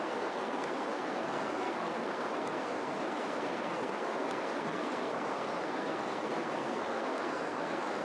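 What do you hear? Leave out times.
River water running, a steady even rush that does not change.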